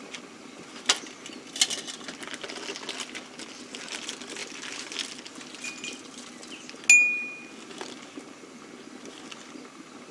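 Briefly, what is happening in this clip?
Cups and a tea tin clinking as they are set down on a table.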